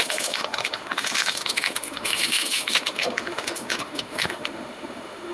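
Close handling noise: rapid irregular clicks and crinkling as something is opened near the microphone, thinning out after about four and a half seconds.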